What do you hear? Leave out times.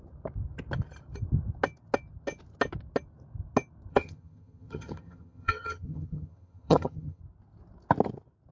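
Loose stones knocking and clinking against each other as they are lifted and moved by hand, in many sharp separate clacks with a short ring.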